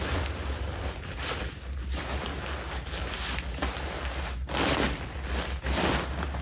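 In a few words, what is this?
tent fabric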